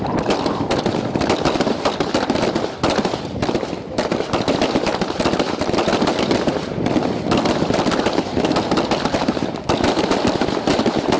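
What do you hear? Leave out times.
Many service pistols firing at once along a firing line: rapid, overlapping shots with barely a gap between them, loud throughout, with a few brief lulls.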